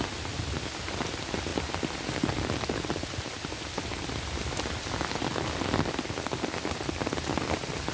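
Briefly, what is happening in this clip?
Heavy rain falling steadily on pond water and the leaves of trees, a continuous even hiss.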